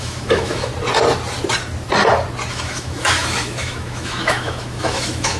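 Scattered light clicks and clatters of packaging being handled as a phono cartridge is unpacked, the loudest about two seconds in.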